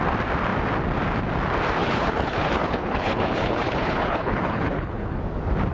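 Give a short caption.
Loud, steady wind buffeting on the microphone of a motor scooter riding at speed, mixed with road rumble.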